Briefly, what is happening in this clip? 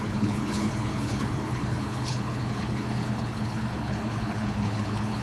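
A car engine running at low, steady revs: a deep, even rumble with no revving.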